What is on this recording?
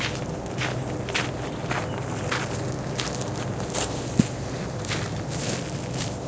20220215.walking.under.02
Noise of footsteps along a dirt road, with helicopter overheading. Matched Stereo Pair (Clippy XLR, by FEL Communications Ltd) into Sound Devices Mixpre-3
aircraft, army, engine, field-recording, footsteps, gravel, helicopter, military, walking, war